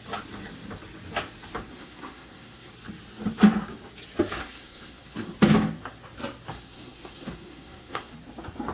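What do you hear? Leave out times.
Kitchen handling noise: irregular clicks, taps and knocks of containers, utensils and plastic bags being moved about on a counter.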